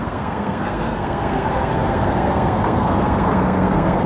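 Steady outdoor street noise that swells slowly, with faint chatter from a small group of people.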